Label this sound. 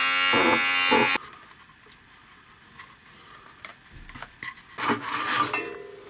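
air pump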